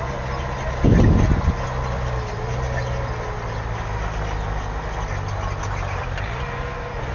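Diesel engine of heavy earthmoving equipment running steadily at a low, even drone. About half a second in comes a loud low burst lasting about half a second.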